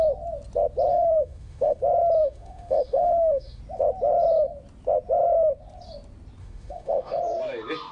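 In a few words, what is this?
dove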